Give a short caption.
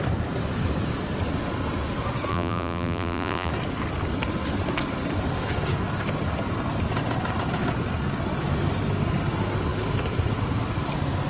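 Steady high-pitched drone of an insect chorus.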